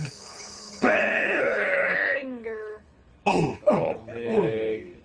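Improvised wordless voices of an experimental vocal chorus. A hissing breath comes first, then a loud, rough, held vocal tone about half a second in, then several overlapping vocal swoops that fall in pitch.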